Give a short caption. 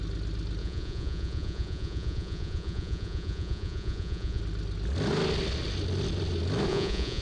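Porsche 964 Carrera's air-cooled 3.6-litre flat-six through an M&M aftermarket exhaust, heard right at the tailpipe.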